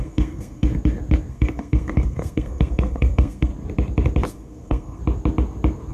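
Apple Pencil tip tapping and clicking on an iPad's glass screen during handwriting: a quick, irregular run of light taps, several a second.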